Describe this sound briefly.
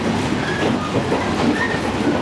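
Onboard running sound of a JR Kyushu 415 series 500-subseries electric multiple unit under way, heard inside the passenger car: a steady rumble of wheels on the rails with the clack of rail joints.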